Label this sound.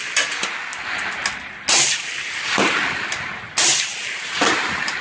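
rifle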